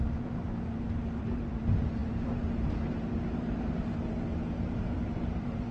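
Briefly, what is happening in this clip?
Optare Versa single-deck bus's diesel engine and drivetrain heard from inside the passenger saloon while it drives.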